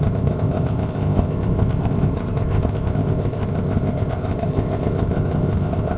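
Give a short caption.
Outboard motor running at a steady speed, heard close up at the stern as it pushes an inflatable boat along, an even drone that does not change.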